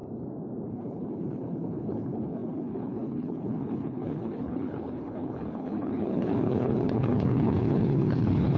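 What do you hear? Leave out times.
Long March 4C rocket's first-stage engines at liftoff.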